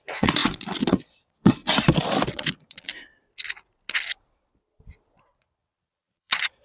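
A steel shovel scraping and scooping loose soil in several rough bursts over the first three seconds, then a few short scrapes with quiet gaps between.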